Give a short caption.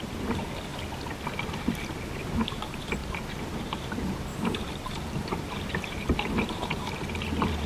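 Water trickling and splashing around a kayak being paddled, with many small drips and splashes throughout.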